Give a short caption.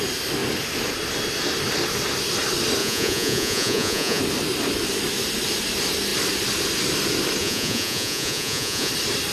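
Pressure washer running and spraying a jet of water over a car's engine bay: a steady, loud hiss and rush of motor, pump and spray.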